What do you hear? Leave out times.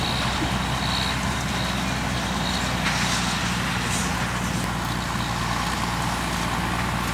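Fendt 820 Vario tractor's diesel engine running steadily as it pulls a Claas Liner rotary hay rake across the field.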